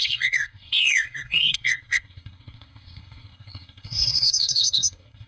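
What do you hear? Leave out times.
Orange-headed thrush (anis merah) singing loudly in repeated bursts of varied whistles, rapid trills and clicking notes, with short pauses between phrases. A steady low background hum runs underneath.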